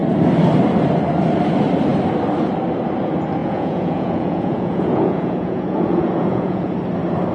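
Taipei Metro train running, heard from inside the carriage: a steady rumble of wheels and motors under a constant low hum.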